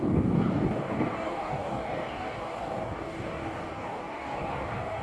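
Boeing 737-800's CFM56 jet engines running at taxi power as the airliner rolls past: a steady rushing whine. Wind gusts on the microphone in the first second.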